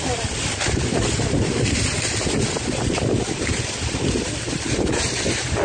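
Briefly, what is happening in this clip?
Bundles of cut sugarcane being carried and tossed onto a pile: dry stalks and leaves rustling, crackling and snapping in irregular bursts.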